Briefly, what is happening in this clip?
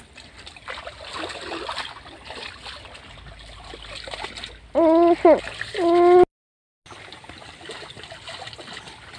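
Water splashing and trickling as laundry is washed by hand in shallow stream water, with small irregular splashes throughout.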